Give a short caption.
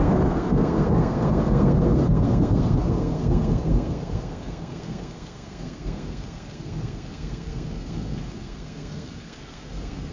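Thunderstorm.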